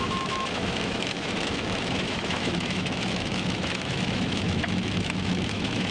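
Steady rain falling on a car's windshield and roof, heard from inside the car.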